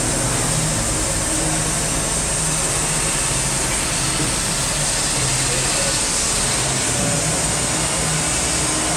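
Steady outdoor city noise with a low engine hum that shifts a little in pitch, from traffic or construction machinery.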